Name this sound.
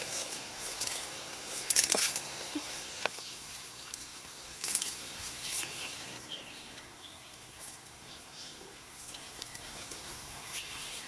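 elephant feeding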